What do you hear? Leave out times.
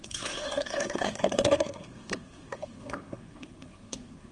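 Soaked soap nuts and their sudsy soaking water poured from a glass bowl into a plastic blender jar.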